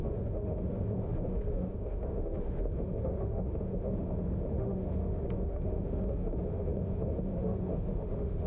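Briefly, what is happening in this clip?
Steady wind buffeting on the microphone, mixed with the rolling rumble of a cyclocross bike ridden at race pace over rough off-road ground.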